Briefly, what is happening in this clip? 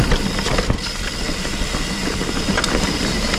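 Electric mountain bike on a trail: the rear hub ratcheting steadily as the bike rolls, with irregular knocks and rattles from the bike over rough ground.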